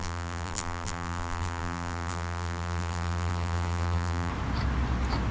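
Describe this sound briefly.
Hedgehog moving through dry straw bedding, giving scattered light crackles and ticks of straw.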